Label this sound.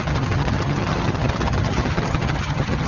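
boat wind noise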